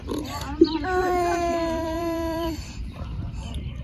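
One long held vocal note, steady and falling slightly in pitch, beginning about a second in and lasting under two seconds, with quieter voices underneath.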